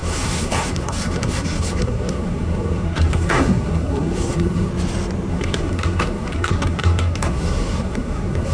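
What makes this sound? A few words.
keyboard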